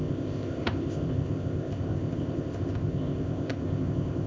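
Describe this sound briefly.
Washing machine running in the adjoining laundry room: a steady low rumble.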